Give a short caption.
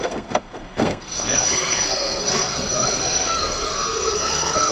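RC rock crawler's electric motor and gear train whining as it climbs over rock, the pitch rising and falling with the throttle.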